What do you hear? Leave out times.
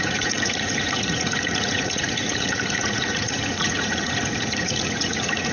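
Water in an aquarium trickling and bubbling steadily, with a fine continuous crackle.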